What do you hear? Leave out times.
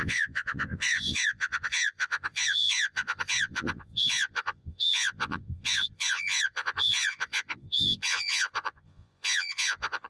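Grey francolin calling loudly close by: a fast series of harsh, clicking phrases, each made of sharp notes falling in pitch, repeated over and over with only short gaps.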